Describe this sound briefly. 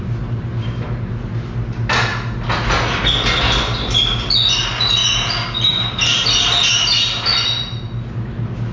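Metal lifting chain being unhooked and handled.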